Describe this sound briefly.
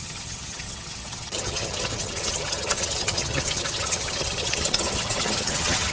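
Sizzling and crackling of sauce and vegetables in a hot frying pan as sweet and sour sauce is poured over stir-fried peppers and onions.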